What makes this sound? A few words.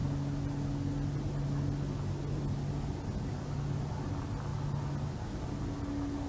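engine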